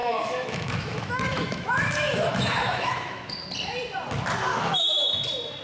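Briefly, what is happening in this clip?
A basketball dribbling on a hardwood gym floor, with overlapping shouts and chatter from players and spectators, all echoing in the large gymnasium.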